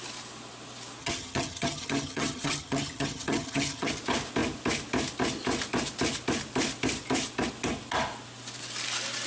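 Hands patting a piece of nixtamalized blue-corn masa between the palms: an even run of sharp slaps, about three or four a second, starting about a second in and stopping near the end on one harder slap.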